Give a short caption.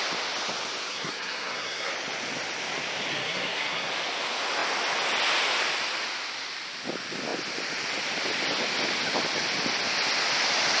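Small sea waves washing onto a sandy beach, with wind rumbling on the microphone.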